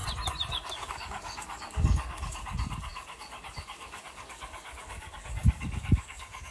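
O gauge model train of the GWR 'Trematon Hall' running along the track, a faint steady hum that fades as the train moves away. Low puffs of noise cut across it, a pair about one and a half seconds in and another pair near the end.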